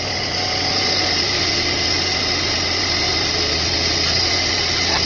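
Kubota U15-3 mini excavator's diesel engine running steadily while its hydraulic arm digs.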